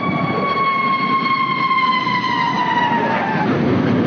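Sukhoi Su-57 twin-engine fighter jet flying overhead: a loud rumble with a high engine whine that slowly falls in pitch as it passes and fades out about three and a half seconds in, while the rumble runs on.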